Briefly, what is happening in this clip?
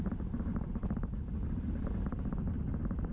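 Steady rush of wind on the microphone mixed with the rumble of mountain bike tyres rolling on rough asphalt while riding.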